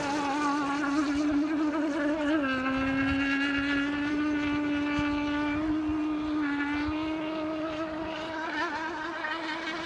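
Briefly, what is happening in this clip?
Venom Hydro radio-controlled speedboat running at speed, its motor a steady whine whose pitch dips and recovers several times with the throttle.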